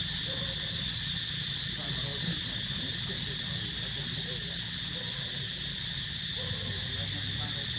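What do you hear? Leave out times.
Steady high-pitched chorus of insects droning in the trees.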